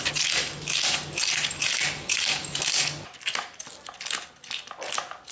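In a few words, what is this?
knife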